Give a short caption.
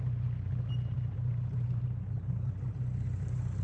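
Boat engine running steadily, a continuous low rumble.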